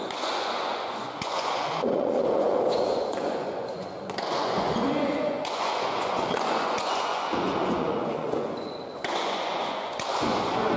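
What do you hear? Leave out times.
A rally of Basque pelota: the hard ball strikes the walls and floor of the indoor court again and again with sharp knocks that ring out in the hall, amid players' calls.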